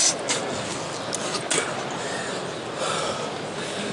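A boxer's sharp, loud breath right at the start as he recovers between rounds, then a single sharp click about a second and a half later, over steady arena background noise.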